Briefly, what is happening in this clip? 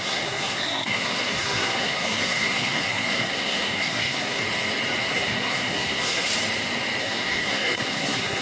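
Large engine lathe turning a big metal shaft, the cutting tool shearing off chips with a steady high-pitched squeal over the machine's running hum. The squeal jumps to a new steady pitch a few times.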